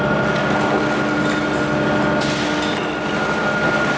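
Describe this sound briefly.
Rear-loader garbage truck running with the engine raised to power its hydraulics as the tailgate and body tilt up to tip the load: steady mechanical noise with a high steady whine over it.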